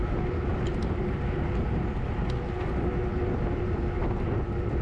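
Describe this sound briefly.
Steady wind rushing over the microphone of a bike-mounted action camera on a road bike descending at speed, with a faint steady hum underneath.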